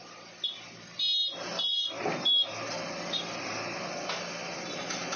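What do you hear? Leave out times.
JCB backhoe loader's diesel engine running steadily while it works.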